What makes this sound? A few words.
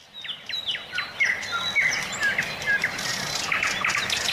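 bird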